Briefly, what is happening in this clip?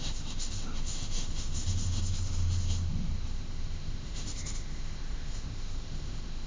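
Charcoal scratching across paper in short bursts of drawing strokes, over a low steady hum.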